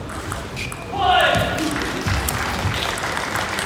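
Table tennis rally: the ball clicks sharply off bats and table. About a second in, a loud voice shouts, followed by a haze of crowd noise and some applause.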